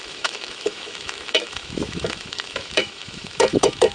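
Garlic prawns, bacon and rice sizzling in a cast iron frying pan. Metal tongs click against the pan as the food is turned, once about one and a half seconds in and in a quick run near the end.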